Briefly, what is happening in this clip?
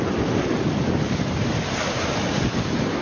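Choppy sea waves washing and splashing, with strong wind buffeting the microphone. The sound is a steady, dense rush with no breaks.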